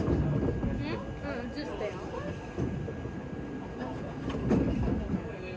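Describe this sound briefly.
Budd R32 subway car heard from inside while running: a steady rumble with irregular knocks and clatter from the wheels over the rails, and a faint steady whine.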